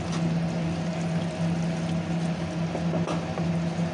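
Spatula stirring thick, wet keema curry in an aluminium pressure cooker over a steady low hum, with one short knock about three seconds in.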